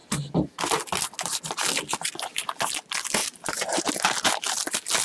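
Plastic shrink wrap being torn and crinkled off a sealed box of trading cards, starting a moment in as a dense run of quick, irregular crackles.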